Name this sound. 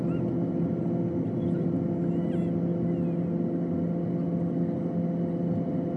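jet engine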